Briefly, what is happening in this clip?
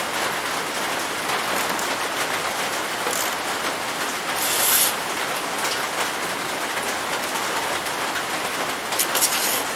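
Steady, even hiss of rain on a roof, with a few short, light clinks of tools on steel.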